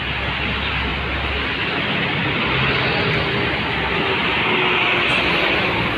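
Diesel trucks in passing road traffic: a steady engine drone and tyre noise. A deep engine hum fades out about two seconds in, and the noise swells about five seconds in as a truck passes close by.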